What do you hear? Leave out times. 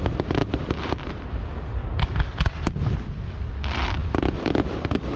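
Fireworks display.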